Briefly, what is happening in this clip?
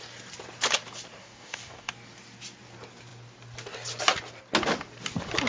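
Scattered knocks, clicks and rustling from someone moving about while handling the camera, over a low steady hum.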